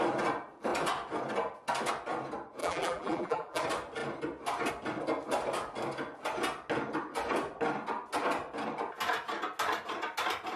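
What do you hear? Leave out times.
Metal bench plane shaving wood, stroke after stroke in a steady rasping run.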